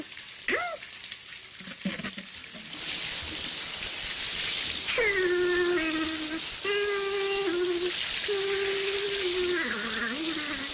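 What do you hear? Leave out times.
Shower water spraying steadily.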